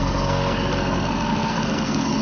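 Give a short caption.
Sachs 50cc automatic two-stroke moped engine running steadily on its test run, just after its Bing carburettor was cleaned and reassembled.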